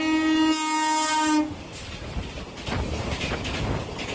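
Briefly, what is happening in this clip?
Express train passing a platform at speed.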